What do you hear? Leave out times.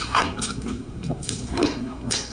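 Close-up chewing and crunching of a crisp white radish slice and cold mixed noodles with leafy greens: a fast, continuous run of short crunches.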